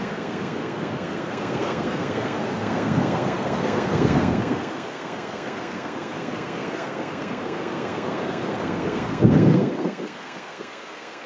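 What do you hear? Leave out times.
River water rushing through the open spillway gates of a dam and churning through rapids below, a steady heavy wash of the river swollen by spring high water. Deeper gusts of wind on the microphone swell up now and then.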